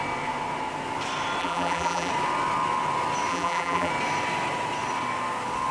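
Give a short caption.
Steady machine-shop noise of metalworking machine tools running, with a constant high whine and scattered short, high chirps.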